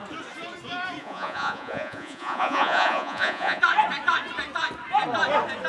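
Several voices talking and calling out at once, with no clear words, from people at a football match.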